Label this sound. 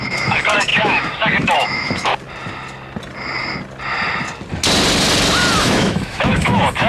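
gunfire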